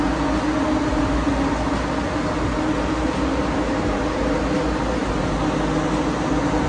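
Steady running noise inside a moving tram car: an even hum with a droning tone, and a second, lower tone joining about two-thirds of the way through.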